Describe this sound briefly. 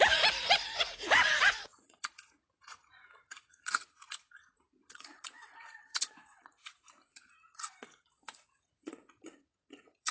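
Crisp unripe green mango being bitten and chewed close to the microphone: many sharp crunches with wet chewing between them.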